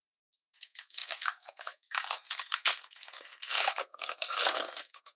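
Foil wrapper of a Pokémon TCG booster pack being torn open and crinkled by hand: a dense, uneven crackling that starts about half a second in and goes on until just before the end.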